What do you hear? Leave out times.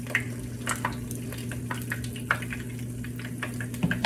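Conch fritter frying in shallow oil in a pan: scattered pops and crackles of the hot oil at irregular intervals over a steady low hum.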